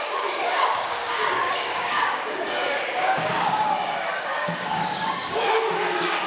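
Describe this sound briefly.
Live gym sound of a basketball game: spectators' voices and shouts carrying on throughout, with a basketball bouncing on the hardwood court.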